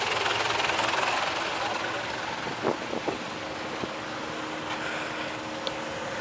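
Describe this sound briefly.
Road traffic heard from a bicycle filtering through slow, congested lanes: a steady mix of idling and creeping car and motorcycle engines with tyre noise.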